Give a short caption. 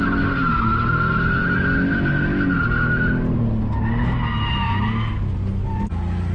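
A BMW E46 drifting, heard from inside the cabin.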